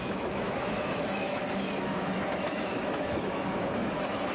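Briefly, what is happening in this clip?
Freight cars of a Union Pacific manifest train rolling past at close range, their wheels running on the rails in a steady, loud rumble.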